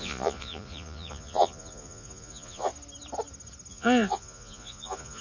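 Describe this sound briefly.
Barred Rock chicks peeping over and over in short, high, falling chirps, with a mother hen clucking now and then.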